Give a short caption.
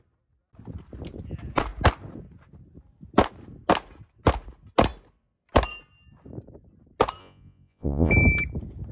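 About a dozen rifle and pistol shots at a multi-gun stage, fired in quick pairs and singles. Steel targets ring after a couple of the shots, later in the sequence.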